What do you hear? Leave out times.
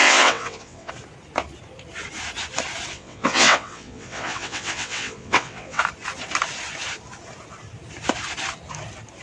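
Hands crumbling lumps of sand and letting it trickle through the fingers: irregular gritty crunches and rustles, a few louder crumbling bursts among quieter sifting.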